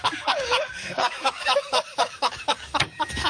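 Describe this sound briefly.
Two men laughing hard, in rapid runs of short breathy pulses.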